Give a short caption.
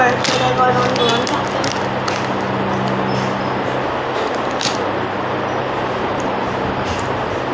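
A steady background hiss with a faint low hum, broken by a few short high vocal sounds from a child, one of them a quick rising squeal.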